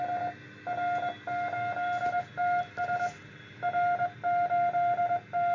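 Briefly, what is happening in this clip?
Morse code received on a Bendix RA-1B aircraft radio receiver in CW mode: a keyed beat tone in irregular dots and dashes over steady receiver hiss and hum.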